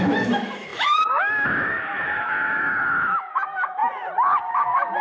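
Party guests screaming and shrieking with laughter: one long high scream from about half a second in, held for about two seconds, then a run of short excited shrieks and laughs.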